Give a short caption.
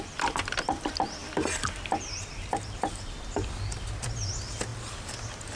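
Cleavers chopping raw chicken legs on round wooden chopping blocks.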